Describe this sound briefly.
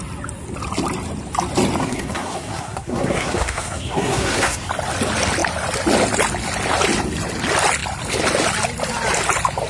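Bare feet wading through shallow river water, an irregular run of splashes and sloshes with each step.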